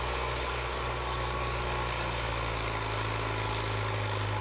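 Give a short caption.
Kubota 110 tractor's diesel engine running steadily under load while pulling a rotary tiller through the soil.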